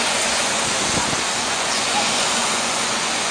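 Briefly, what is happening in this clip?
A convoy of city buses driving past one after another: a steady wash of diesel engine and tyre noise.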